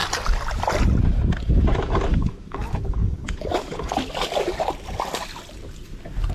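A hooked fish splashing and thrashing at the water's surface as it is reeled in beside the boat. A low rumble is loudest between about a half and two and a half seconds in.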